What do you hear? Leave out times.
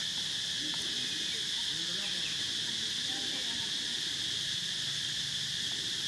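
Steady chorus of insects, a continuous high-pitched drone that does not break or change.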